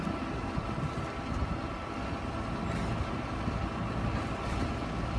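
John Deere 2264 combine harvester's diesel engine running steadily: a low rumble with a faint, constant whine above it.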